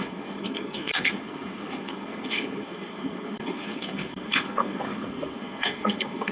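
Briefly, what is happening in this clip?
Handling noise as a computer and its power cable are set up: scattered clicks and knocks.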